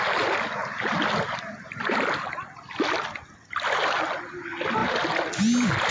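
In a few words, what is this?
water splashing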